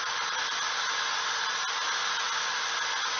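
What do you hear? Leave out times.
Corded electric drill running steadily at full speed with a center drill bit, marking hole centers into a wooden disc.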